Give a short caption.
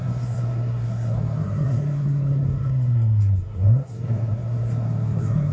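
Honda Civic VTi four-cylinder engine with an HKS aftermarket exhaust, heard from inside the cabin while driving. The engine note sinks slowly over long stretches.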